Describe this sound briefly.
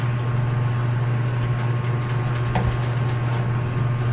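Typing on a typewriter-style keyboard with round keycaps.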